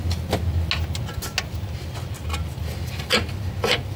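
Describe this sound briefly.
Irregular light clicks and taps of a heat-shield nut being fitted and threaded by hand onto the exhaust manifold.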